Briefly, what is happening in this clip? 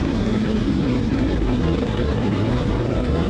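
Racing kart engine at full race pace, heard from on board, its pitch climbing and dropping several times as the kart accelerates and slows through the corners.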